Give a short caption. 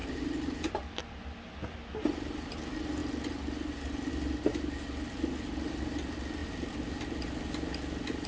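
Industrial sewing machine running steadily as fabric is fed through, a continuous hum with a faint high whine.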